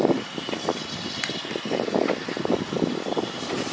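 Steam locomotive working toward the listener, a fast, uneven run of exhaust beats.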